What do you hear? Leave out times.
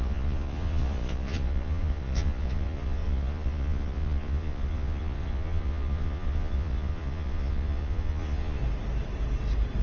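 Freight train cars rolling past at low speed, a steady low rumble heard from inside a car's cabin.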